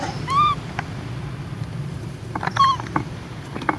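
Pig-tailed macaque giving two short squeaky coo calls, each arching up and down in pitch, about half a second in and again near three seconds in, with a few faint clicks between them.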